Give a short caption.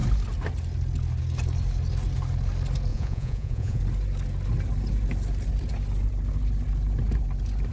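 Car engine and tyre noise heard from inside the cabin while driving slowly on a dirt road.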